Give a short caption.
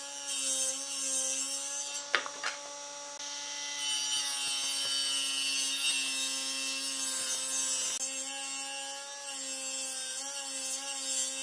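A woodworking machine running with a steady hum.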